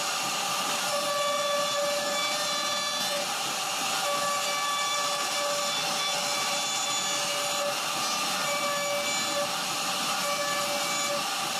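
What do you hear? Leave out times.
CNC router spindle with a carving bit cutting a relief into a wooden board: a steady machine whine made of several high tones that swell and fade as the bit works, over the hiss of wood being cut.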